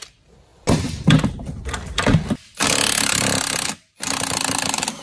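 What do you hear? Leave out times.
Tools working the bolts of a car's gearbox mount bracket: several short bursts of rasping tool noise. After a pause, a run of sharp metal knocks and clanks as the bracket is worked free and removed.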